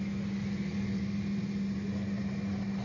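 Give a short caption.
Oster countertop blender running steadily, grinding soaked guajillo chiles with garlic and tomato into a thick red sauce: an even motor whir with a steady low hum underneath.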